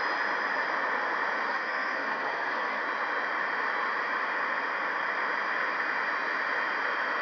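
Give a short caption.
Antonov An-225's six Progress D-18T turbofan engines running.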